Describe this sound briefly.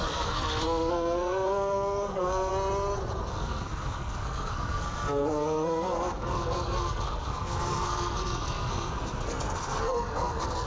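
Shifter go-kart's two-stroke engine accelerating hard. Its pitch climbs and snaps back with each quick upshift.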